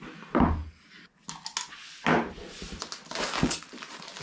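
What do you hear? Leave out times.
Clear plastic shrink-wrap on a small cardboard box.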